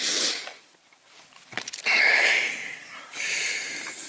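A person breathing and sniffing close to the microphone, several breaths in a row, with a few faint clicks just before the longest breath.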